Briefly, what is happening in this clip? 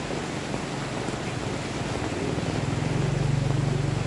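Heavy rain pouring steadily onto a wet paved street, a dense unbroken hiss.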